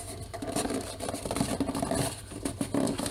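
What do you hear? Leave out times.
A small cardboard box being handled and worked at close to the microphone: irregular scraping, tapping and rustling of cardboard and tape.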